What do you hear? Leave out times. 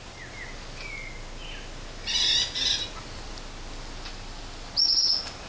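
Short high-pitched animal chirps.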